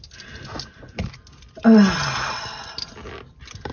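A few faint clicks of metal costume jewelry being handled on a table. About two seconds in, a drawn-out spoken 'uh' trails into a breathy exhale.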